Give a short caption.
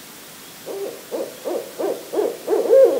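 Barred owls hooting in three bouts of rhythmic hoots, each growing louder as it goes.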